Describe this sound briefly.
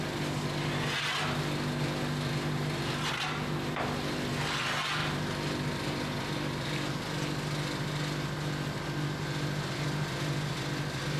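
Metal spatulas scraping and tapping on a frozen rolled-ice-cream cold plate over a steady low hum.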